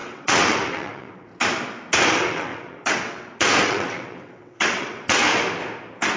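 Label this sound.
hammer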